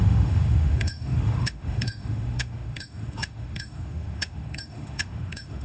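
Zippo lighter's lid flicked open and snapped shut over and over: about a dozen sharp metallic clicks with a bright ring, roughly two a second, starting about a second in. A low rumble fills the first second.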